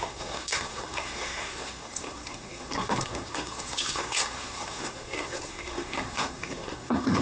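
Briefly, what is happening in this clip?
Mouth sounds of people eating chicken nuggets.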